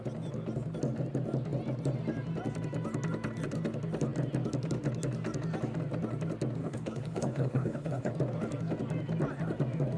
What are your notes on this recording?
Imagine 260 young people in intense movement in the empty stadium, drummers, contemporary and traditional dancers, acrobats, magicians…. You are listening to a bin-aural soundscape-recording of the Zambia Popular Theatre Alliance (ZAPOTA) rehearing for the opening of the Zone 6 Youth Sports Games… The complete playlist of ZAPOTA rehearsing is archived here: